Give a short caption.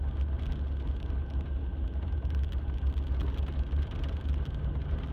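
A bus's engine and road noise heard from inside the cabin.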